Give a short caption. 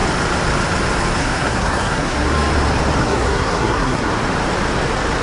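City street traffic.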